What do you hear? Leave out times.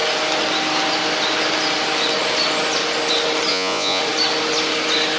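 Stream water running with a steady rushing, with small birds chirping now and then.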